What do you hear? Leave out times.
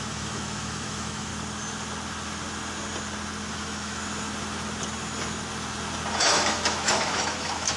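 Hydraulic excavator's diesel engine running steadily.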